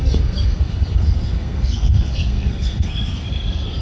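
Birds chirping with many quick high calls, one of them holding a steady high note through the second half, over a low rumble with a couple of dull thumps.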